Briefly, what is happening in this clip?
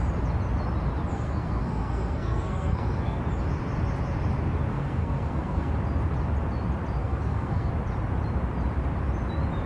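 Steady low rumble of outdoor background noise.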